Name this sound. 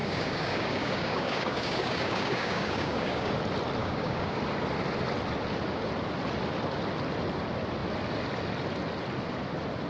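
ocean waves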